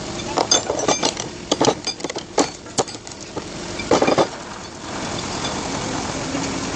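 Steel anchor bolts clinking and knocking against each other as they are picked up and gathered by hand, a run of sharp clinks with the loudest about four seconds in. After that a steady hum carries on in the background.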